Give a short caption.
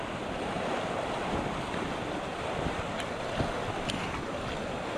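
Whitewater rapids rushing and splashing around a kayak running through them.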